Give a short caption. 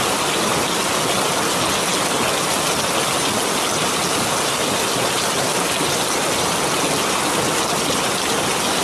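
Steady rain: an even hiss of falling rain with fine drop sounds, at a constant level.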